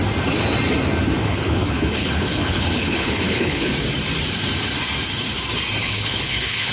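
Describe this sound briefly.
Double-stack intermodal container train rolling past: steady rumble of the well cars' wheels on the rails.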